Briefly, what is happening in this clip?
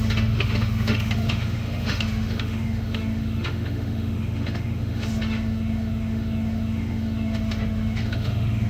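Steady low engine rumble and hum, like an engine idling, unchanging throughout, with scattered light clicks and ticks over it.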